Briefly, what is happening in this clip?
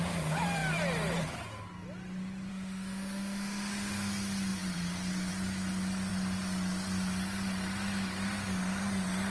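Pulling tractors' engines running hard under full load as they drag the weight sled down the track, heard as a series of clips. The engine note holds steady within each clip and sits a little higher after the cuts.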